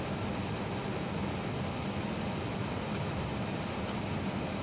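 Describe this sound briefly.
Steady cabin noise inside an Airbus airliner in flight on descent: the jet engines and the rushing airflow make an even hiss with a low hum underneath.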